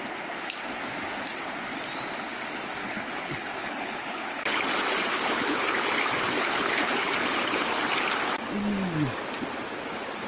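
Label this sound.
river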